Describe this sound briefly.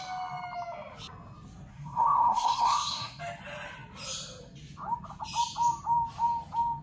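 Zebra doves (perkutut), local and crossbred birds, answering one another in several rolling, stuttering coo phrases, one of them a fast run of repeated notes. High chirps are mixed in.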